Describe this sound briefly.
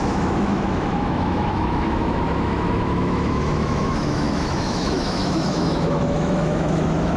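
Electric go-kart at racing speed, heard onboard: the motor's whine rises and falls as the kart accelerates and slows for corners, over a steady hum and tyre noise.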